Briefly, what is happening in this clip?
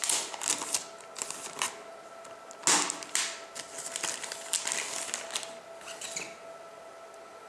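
Unboxing handling noise.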